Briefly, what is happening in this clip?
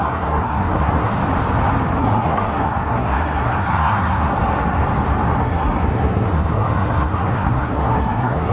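Freight cars of a CSX manifest train rolling past, a steady low rumble of wheels on rail.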